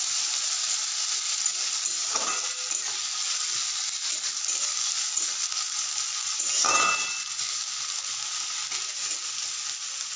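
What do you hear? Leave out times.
Chopped onions sizzling in hot oil in a metal kadai while a flat metal spatula stirs and scrapes them against the pan, the onions frying toward golden brown.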